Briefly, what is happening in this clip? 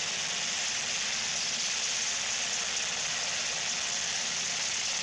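UH-60 Black Hawk military helicopter idling on the ground with its rotors turning: a loud, steady turbine and rotor noise with a strong hiss, unchanging throughout.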